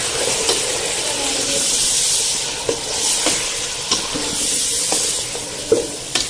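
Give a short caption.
Tomato-and-spice masala frying and sizzling in hot oil in a metal pot as a steel ladle stirs it. The sizzle swells and eases with the stirring, and the ladle clicks against the pot now and then.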